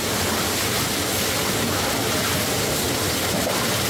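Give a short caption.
Steady rush of a waterfall's falling water.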